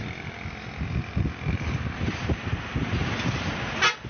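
Wind buffeting a phone's microphone in uneven gusts over the sound of trucks passing on a road bridge, with a short, loud rush of noise about four seconds in.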